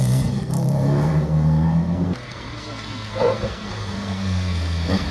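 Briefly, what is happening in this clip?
Historic rally cars passing one after another, their engines revving hard with the pitch rising and falling through gear changes.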